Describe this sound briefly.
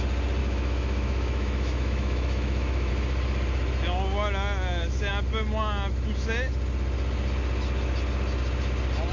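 Tractor engine heard from inside the cab, running steadily as the tractor drives across the field.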